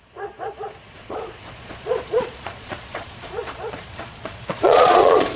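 A dog whimpering in short, high yelps, mostly in pairs, then one much louder, longer bark about four and a half seconds in.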